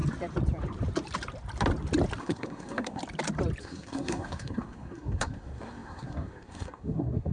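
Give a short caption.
Wind gusting over the microphone aboard a small boat at sea, with water moving against the hull.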